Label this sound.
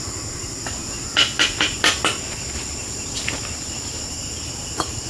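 trowel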